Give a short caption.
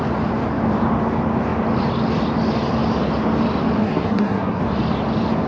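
Steady outdoor background noise with a constant low hum from a distant engine.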